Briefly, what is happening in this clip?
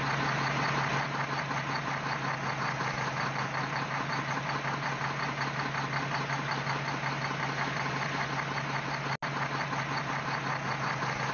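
Steady engine sound like a truck engine idling.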